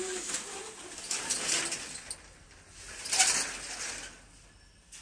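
Domestic pigeons cooing briefly near the start, over bursts of rattling and scraping. The loudest clatter comes about three and a half seconds in.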